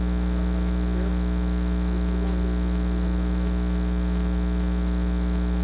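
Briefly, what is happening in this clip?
Loud, steady electrical hum made of many even tones, from the recording equipment, with a handful of scattered sharp knocks.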